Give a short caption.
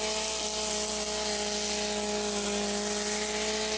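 Modified pulling tractor's engine held at full throttle as it drags the weight sled down the dirt track: a steady, high-revving note with a slight waver, over a rush of noise from the tyres and dirt.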